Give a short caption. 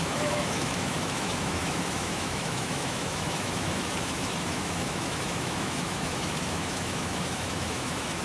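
Steady heavy rain falling on trees and foliage, a continuous even hiss.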